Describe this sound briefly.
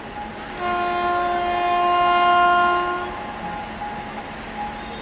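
Air horn of an approaching WAP7 electric locomotive.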